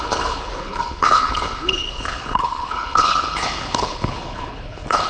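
Pickleball rally: paddles striking the hollow plastic ball and the ball bouncing on the court, a series of sharp pops roughly a second apart, echoing in a large indoor hall.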